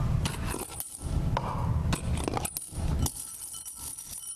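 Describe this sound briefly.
Metal dog tags clinking against each other and a glass bowl as they are tipped in from a cup and mixed by hand.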